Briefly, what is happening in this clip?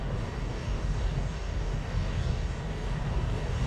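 Tail end of a CSX freight train rolling past and moving away down the track.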